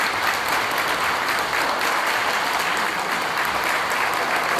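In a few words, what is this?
applause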